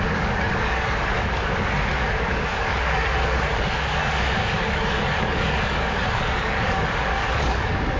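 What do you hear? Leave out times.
Steady wind rush on a GoPro's microphone with the rolling whir of a road bicycle at racing speed.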